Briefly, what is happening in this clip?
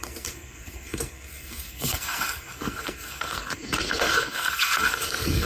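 A makeup stick and its cardboard box being handled.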